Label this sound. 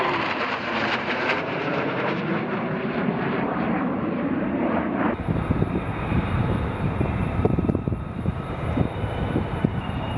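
jet engine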